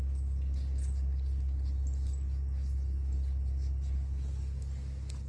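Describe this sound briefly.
Puppies suckling at their mother.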